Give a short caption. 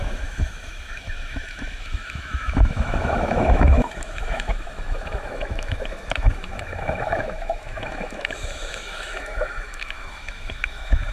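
Underwater sound picked up by a GoPro in its waterproof housing.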